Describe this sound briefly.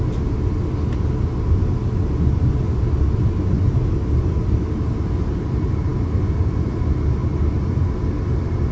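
Cabin noise inside a Class 450 Desiro electric multiple unit under way: a steady low rumble of wheels on the track, with a faint steady high whine running over it.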